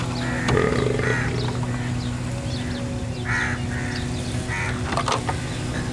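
Crows cawing: about six short, harsh calls, some in pairs, over a steady low hum, with a sharp click about five seconds in.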